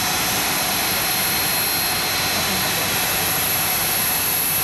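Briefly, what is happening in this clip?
Gulfstream business jet's twin rear-mounted turbofan engines running at idle on the ramp.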